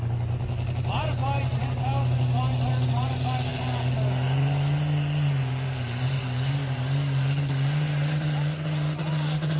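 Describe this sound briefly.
A 10,500 lb modified farm tractor's diesel engine running at full power as it pulls a weight-transfer sled.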